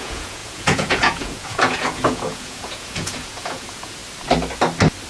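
Footsteps across a room, then a door being handled: a few knocks and one solid thump near the end, the loudest sound.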